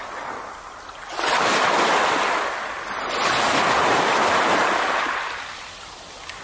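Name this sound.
sea waves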